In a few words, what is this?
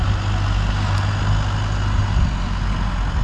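diesel engine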